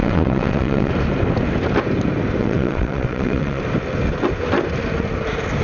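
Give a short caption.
Home-built electric mini ATV riding along asphalt: the rumble and rattle of its knobby tyres and frame, with a faint steady whine from its 24-volt DC motor, run at 48 volts, and occasional knocks over bumps.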